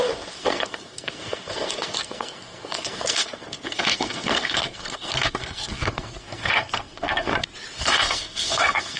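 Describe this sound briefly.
Camping gear being set up by hand: irregular clicks, knocks, scrapes and rustles, among them the wooden slats of a roll-up camp table being unfolded and set down.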